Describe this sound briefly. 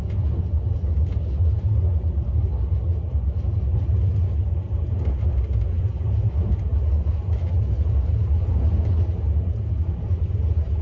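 KTX high-speed train running.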